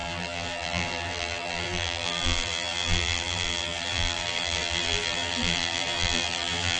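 Conn Stroboconn 6T strobe tuner running: a steady mechanical whir and hum from its drive, with a high steady tone coming in about one and a half seconds in and a few soft knocks.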